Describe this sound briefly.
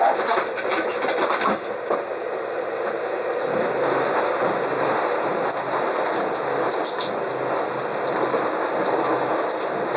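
Shower running in a small RV bathroom.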